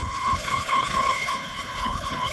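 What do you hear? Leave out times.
Pro Boat Sonic Wake RC speedboat's brushless electric motor whining as it runs on the water.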